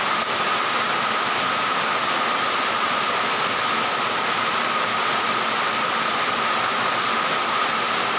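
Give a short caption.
A steady, even hiss with a thin, high, steady tone running through it, at a constant level.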